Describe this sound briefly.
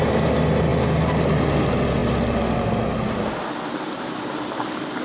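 Volvo FH16 500 log truck's 16-litre straight-six diesel running under load as the loaded truck comes down a mountain forest track, its engine note wavering up and down.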